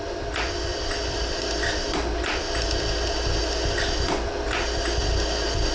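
Pulses of a LaserStar jewelry laser welder striking a hollow gold earring, heard as sharp, irregularly spaced clicks, about eight to ten of them, over the welder's steady hum. The pulses are melting the marked high points of filled pinholes so that the repair flows together into one piece.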